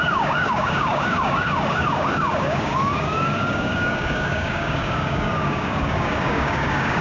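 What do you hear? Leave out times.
Fire department emergency vehicle sirens over a diesel engine's rumble.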